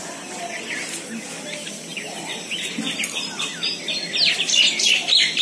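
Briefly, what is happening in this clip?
A bird calling.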